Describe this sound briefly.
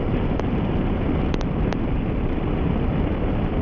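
Kawasaki Versys 650 parallel-twin engine running steadily at highway cruising speed, about 100 km/h, heard with heavy wind noise on the rider's camera microphone.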